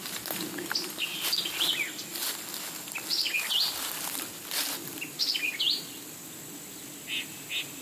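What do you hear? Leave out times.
Wild songbirds calling.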